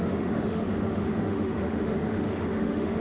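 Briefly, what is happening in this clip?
New Holland CR8.80 combine harvester running under load while threshing, heard inside its cab: a loud, steady machine hum with a constant low drone.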